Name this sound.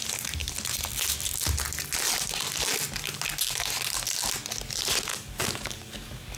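plastic packaging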